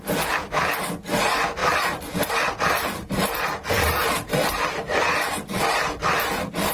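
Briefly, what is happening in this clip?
Fret file set in a wooden block rasping back and forth over the metal fret ends along the edge of a guitar neck, in quick repeated strokes with a few short pauses. The file is taking the new frets down flush with the fingerboard edge and skimming the lacquer off there; the rasp carries on while some fret end is still left to cut.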